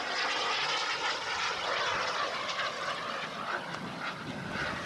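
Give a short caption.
Kingtech K140 model jet turbine of an RC F1 Fortune jet running at flying speed, a continuous hissing jet sound.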